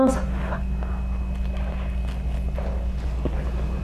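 A person chewing a mouthful of soft, warm bread, heard faintly as small, scattered mouth clicks over a low steady room hum.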